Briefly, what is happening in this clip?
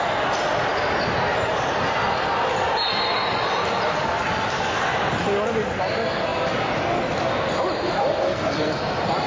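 Basketball game sounds in a large gym: a ball bouncing on the hardwood court during play, under a steady mix of distant players' and onlookers' voices.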